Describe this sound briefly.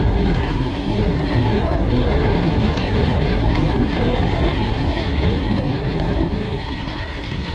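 Steady wind buffeting on the microphone of a bicycle-mounted camera while riding, mixed with the rumble of the tyres rolling over the trail surface.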